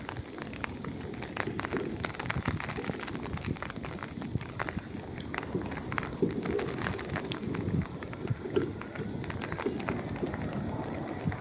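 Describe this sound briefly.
Distant jet airliner rumbling along the runway, heard under heavy crackling wind noise on a phone microphone.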